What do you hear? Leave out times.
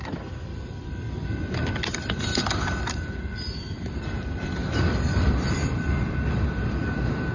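Double-stack intermodal freight train cars rolling past.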